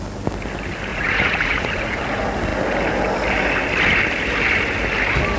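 Sea waves washing against the shore: a rushing hiss that swells twice and falls back.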